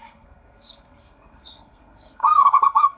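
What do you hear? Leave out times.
Zebra dove (perkutut) singing its coo.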